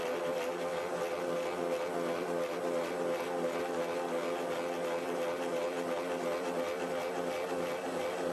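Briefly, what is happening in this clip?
Hydraulic magnetic drill running a water-cooled annular cutter through steel plate: a steady machine whir with metal-cutting noise.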